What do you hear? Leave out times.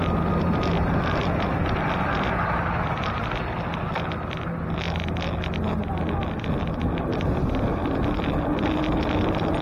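Steady wind and road rush from a moving bicycle in city traffic.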